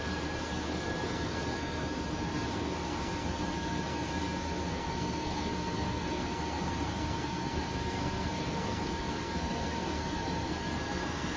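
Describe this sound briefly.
Jonsen SGP1000 deburring and edge-rounding sander running steadily: a loud, even machine hum with two steady whining tones over it.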